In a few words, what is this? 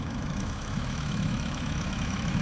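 vehicle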